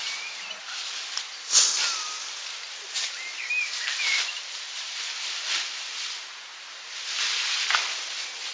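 Intermittent rustling and brushing noises in short rushes, the loudest about one and a half seconds in, with a few faint short chirps between them.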